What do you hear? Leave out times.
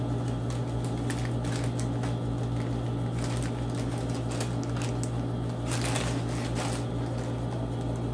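Sewing machine running.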